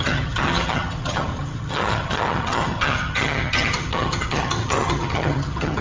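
Irregular knocking and clattering on metal, several strikes a second, over a steady low rumble.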